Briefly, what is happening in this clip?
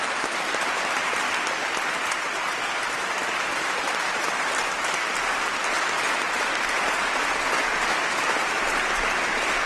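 A large audience applauding steadily after a performance.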